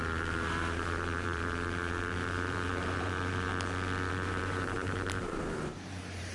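Yamaha MT-15's 155 cc single-cylinder engine through an aftermarket full-system exhaust, heard from the rider's seat as a steady drone at cruising throttle. Its pitch drops as the throttle closes about five seconds in. It then cuts to a quieter, rougher roadside sound of passing traffic.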